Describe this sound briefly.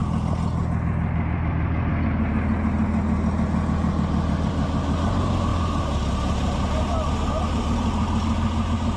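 Engine of an old military-style safari truck idling with a steady low hum.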